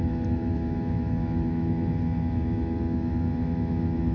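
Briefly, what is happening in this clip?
Boeing 737-800's CFM56 turbofan engines heard from inside the cabin during the climb after takeoff: steady engine noise, several steady tones over a low rumble.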